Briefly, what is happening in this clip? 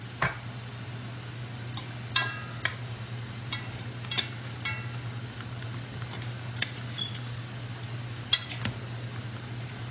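Scattered clinks and knocks of kitchen utensils against pots and dishes, some ringing briefly, over the steady low hum of a range hood fan.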